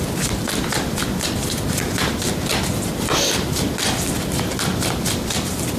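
A deck of tarot cards being shuffled by hand: a faint, irregular string of soft card clicks and slaps, a few a second, with a slightly longer rustle about three and a half seconds in.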